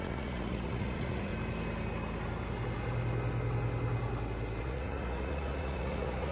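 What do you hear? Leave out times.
Kubota BX2822A sub-compact tractor running steadily as it drives past clearing snow with its front-mounted snowblower. The engine hum swells and eases several times as the tractor moves.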